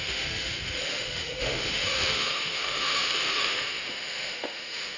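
Steady rustling and rubbing noise from a body-worn camera moving with its wearer, with one sharp tap near the end.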